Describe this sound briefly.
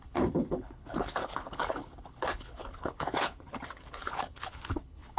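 Trading-card box and foil packs being torn open and handled.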